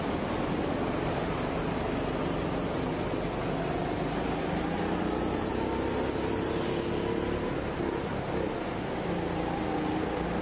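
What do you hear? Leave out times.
Rental go-kart engine heard onboard while racing, its pitch rising and falling as the kart accelerates and lifts off through the corners.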